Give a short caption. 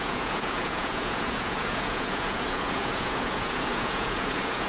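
Steady rain falling: an even, unbroken hiss of many drops, with faint ticks of single drops now and then.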